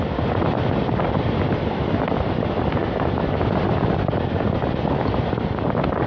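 Wind buffeting the microphone over the running of a vehicle driving along a road.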